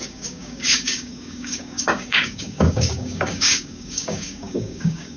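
Sparse clicks of billiard balls and cue: a few sharp separate clicks, with a duller, heavier thump about two and a half seconds in.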